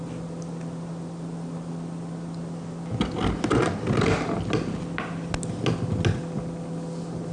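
A burst of clatters and knocks from kitchen things being handled, about two and a half to five and a half seconds in, over a steady low hum.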